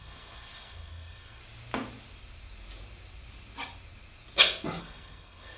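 Paint being mixed on a palette: four short taps and clicks, the loudest about four and a half seconds in, over a low steady hum.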